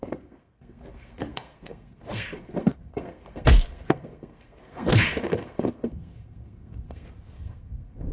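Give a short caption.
Irregular run of dull thuds and whacks from foam-padded combat weapons, staff, sticks and shield, striking one another, mixed with bare feet thumping and landing on padded gym mats during a choreographed fight.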